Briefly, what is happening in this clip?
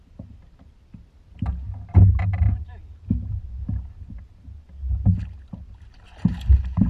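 Irregular low rumbling gusts of wind on the microphone.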